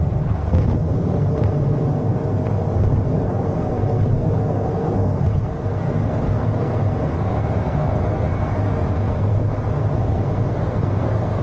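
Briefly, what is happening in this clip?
Engine and road noise heard inside a moving car, sped up about two and a quarter times.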